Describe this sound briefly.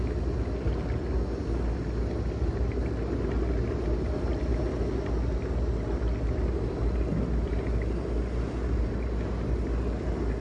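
HiDow handheld percussion massage gun running with a steady low buzz, its ball head pressed against a person's side and back.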